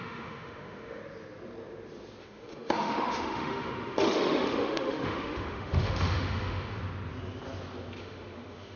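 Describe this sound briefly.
Tennis ball knocks, from racket strikes and bounces on the sports-hall floor: about eight sharp hits spread irregularly, each ringing on in the big hall's echo.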